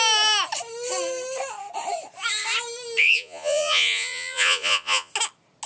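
A baby's high-pitched vocalizing: several long, wavering squeals and babbling cries in a row, followed by a few short clicks near the end.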